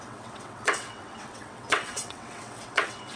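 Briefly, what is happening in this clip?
Knife knocking on a chopping board as plums are cut up and deseeded.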